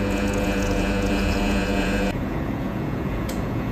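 Espresso machine pump humming steadily while a shot runs into a glass, stopping suddenly about two seconds in, after which only a faint hiss remains.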